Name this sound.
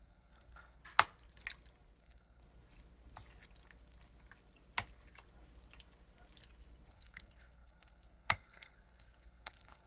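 pouring liquid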